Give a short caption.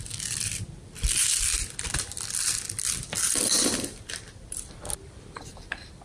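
Small plastic containers being handled and opened by hand.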